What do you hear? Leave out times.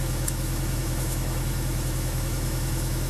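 Steady drone of a compressor blowing the water out of a lawn sprinkler system.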